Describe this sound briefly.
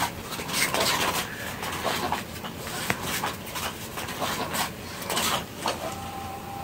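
Motorised cat toy running: faint scratchy rustling of its wand moving under the nylon skirt, with a few brief faint whines.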